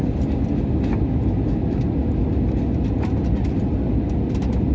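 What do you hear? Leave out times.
Jet airliner cabin noise on final approach: a steady low rumble of engines and rushing air heard from inside the cabin, with a few faint clicks.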